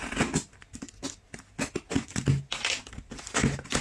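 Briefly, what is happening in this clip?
A cardboard box being opened and clear plastic bags of tea sachets being handled: irregular crinkling, rustling and crackling of plastic, with a few sharper crackles along the way.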